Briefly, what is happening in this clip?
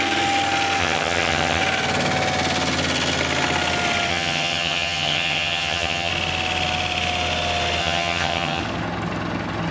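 Circular sawmill running with its tractor engine chugging steadily as the saw blade cuts through a log.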